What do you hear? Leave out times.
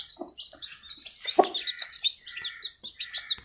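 Newly hatched chicks peeping constantly in short, high chirps.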